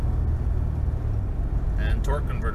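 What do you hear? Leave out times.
Inside the cabin of a 1991 Ford Explorer: its 4.0 L V6 and road noise drone steadily while the truck accelerates.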